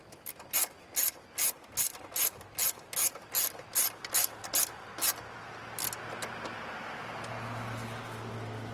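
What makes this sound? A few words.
ratchet wrench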